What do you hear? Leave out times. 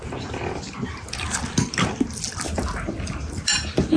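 Kitchenware being handled: scattered clinks and knocks.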